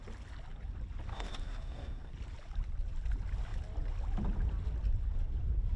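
Wind rumbling on the microphone over sea noise, with a hooked fish thrashing and splashing at the surface as it is hauled up alongside the boat. The wind rumble grows louder about halfway through.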